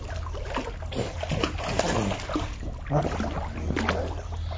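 Water splashing and sloshing in a swimming pool, in small, irregular splashes.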